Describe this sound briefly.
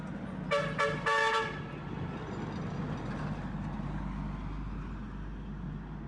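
Loaded diesel dump trucks passing on the road one after another, engines running and tyres on the road.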